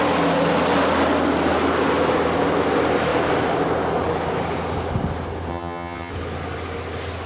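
Loaded logging truck and trailer passing at highway speed, its diesel engine and tyres loud at first, then fading as it pulls away. A brief thump sounds about five seconds in.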